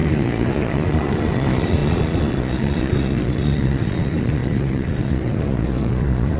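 Steady low rumble of street traffic, with no distinct events.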